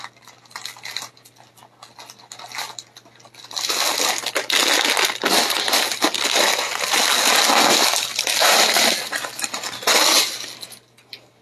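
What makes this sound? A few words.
fabric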